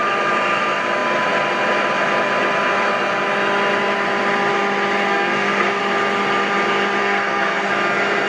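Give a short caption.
Techno Isel three-axis CNC router running: a loud, steady mechanical whine with several held tones over a broad hiss.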